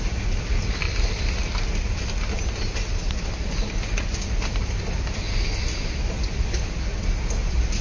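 Scattered small clicks and rustles of a plastic wiring-harness connector and its wires being turned over in the hand, over a steady low rumble.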